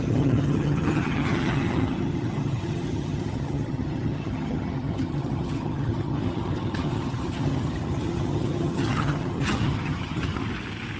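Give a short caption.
Vehicles driving through the shallow floodwater of a road ford, tyres swishing and throwing up spray in a steady rushing noise.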